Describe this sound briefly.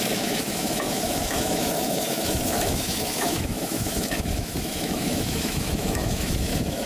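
Breaded brook trout fillet sizzling and crackling as it fries in hot butter in a cast-iron skillet, over a steady rush of wind on the microphone.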